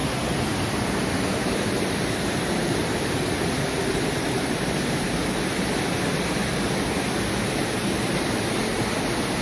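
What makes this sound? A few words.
river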